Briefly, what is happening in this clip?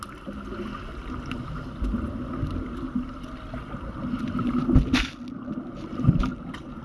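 Underwater sound in a swimming pool during underwater hockey play: a steady hum with many scattered sharp clicks and knocks, the sticks and puck striking the tiled bottom, and some bubbling.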